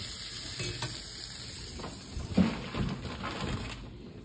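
Butter sizzling quietly in a hot cast-iron skillet, a steady hiss with a few light knocks from handling.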